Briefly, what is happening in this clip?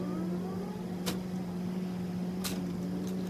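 Tow truck's engine idling steadily, with a few sharp metal clanks and clicks as the wheel-lift is unhooked and the car is set down.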